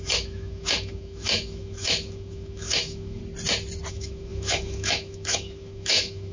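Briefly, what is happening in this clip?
Kitchen knife slicing shallots on a wooden cutting board.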